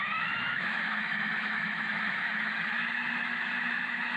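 Electric food processor's motor chopping red cabbage: it starts abruptly, its whine rising as the blade spins up, then runs steadily at full speed.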